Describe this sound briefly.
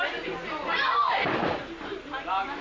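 Wrestling crowd shouting and chattering.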